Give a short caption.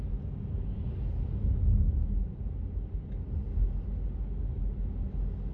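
Steady low rumble of vehicle engines and road noise, heard from inside a car following a semi-truck slowly through a roundabout, with a few faint clicks in the later part.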